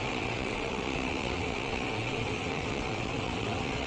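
WAP-7 electric locomotive standing at the platform with its cooling blowers running: a loud, steady whirring hum.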